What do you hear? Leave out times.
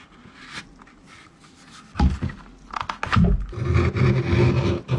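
Hands handling a stitched leather knife sheath.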